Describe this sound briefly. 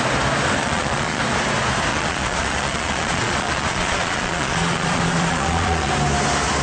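Steady traffic noise from a busy multi-lane expressway, cars passing continuously.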